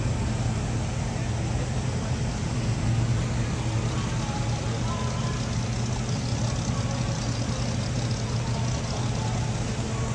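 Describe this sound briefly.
Engines of classic cars and hot rods, among them a late-1940s Ford F-1 pickup and a 1940s Chevrolet sedan, running at low speed as they creep past in a line. A steady low engine note.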